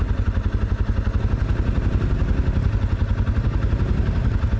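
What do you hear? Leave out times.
ATV engine running under way at a steady speed.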